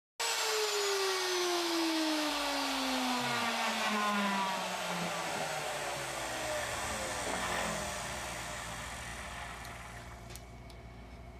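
A router motor spinning down after being switched off, its whine falling steadily in pitch and fading over about six seconds. A steady low hum carries on underneath.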